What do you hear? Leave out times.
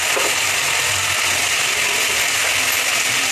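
Cauliflower frying in a thick spice paste in a nonstick kadai, sizzling steadily with faint crackles.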